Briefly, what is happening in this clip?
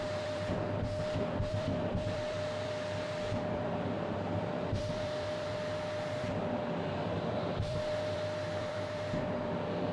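Vacuum cleaner running steadily with a constant whine while its hose nozzle is worked over cushion fabric. A higher suction hiss comes and goes as the nozzle moves, with scattered small knocks.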